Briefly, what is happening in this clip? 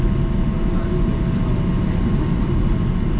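Inside a stopped TTC streetcar.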